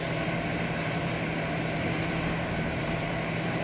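Steady low machine hum with a droning tone, unchanging throughout.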